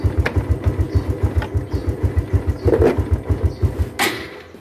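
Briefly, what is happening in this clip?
Honda Supra X 125 FI's single-cylinder four-stroke engine idling with a steady low beat.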